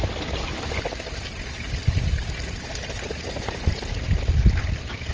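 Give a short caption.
Pond water trickling and pouring steadily, over a low uneven rumble, with scattered light clicks and knocks from hands working on the skimmer's plastic front plate.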